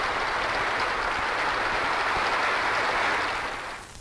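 Large audience applauding: dense, steady clapping that fades out near the end.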